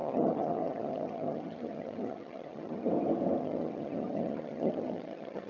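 Thunder rumbling and rolling in several surges during a thunderstorm, over steady rain, easing off near the end.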